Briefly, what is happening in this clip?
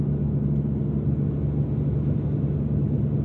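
Car driving steadily along a paved road: a steady low drone of engine and tyre noise.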